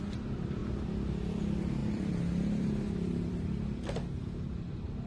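Low, steady engine hum, swelling toward the middle and easing near the end, with a few sharp clicks about three and a half and four and a half seconds in.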